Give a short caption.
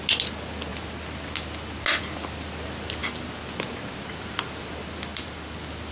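Sharp plastic clicks and ticks of a glitter glue tube and its cap being handled and squeezed: scattered light ticks.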